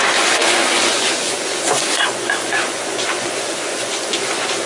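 Two sharp clicks in quick succession, then a scatter of softer clicks and taps with a few brief small tones, and one more faint click later on.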